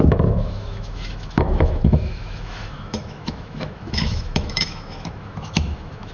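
Hammer blows on metal, knocking the bearing races out of Honda Civic rear wheel hubs: a string of irregular strikes, several in the middle ringing metallically.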